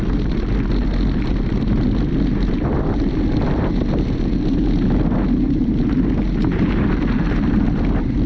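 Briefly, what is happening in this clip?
Mountain bike riding over a rough trail: loud, steady wind buffeting on the microphone with a continuous clatter and rattle of the bike.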